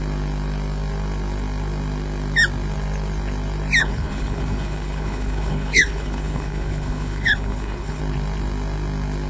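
Adult osprey giving short, high chirping calls, four of them about one and a half to two seconds apart, over a steady low hum.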